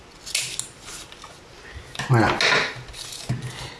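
Scissors snipping through paper: a few short, crisp snips in the first second or so.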